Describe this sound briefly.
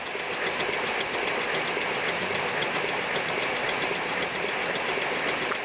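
5 inch gauge live-steam model of a Southern Railway King Arthur class 4-6-0 locomotive running on rollers: a steady clatter of wheels, motion and steam.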